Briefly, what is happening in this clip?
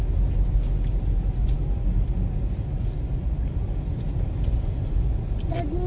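Steady low rumble of a car moving slowly along a rough dirt road, heard from inside the cabin.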